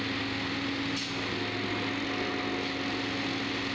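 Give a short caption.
Colas Rail track-tamping machine running, its engine a loud, steady drone with a constant hum, as it creeps slowly along the track.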